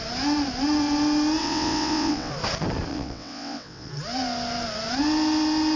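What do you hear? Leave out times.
Brushless motors and propellers of an FPV racing quadcopter, heard through its onboard camera, whining and swooping up and down in pitch with constant throttle changes, over a steady high-pitched whine.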